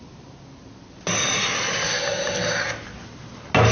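Hand plane with a cambered blade taking a shaving along a guitar fretboard in one steady stroke of under two seconds, shaping its compound radius. Near the end a sharp knock, and a second stroke begins.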